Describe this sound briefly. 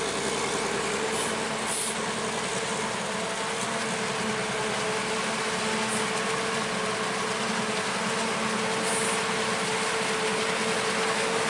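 Heavy farm machinery running steadily with a held whine.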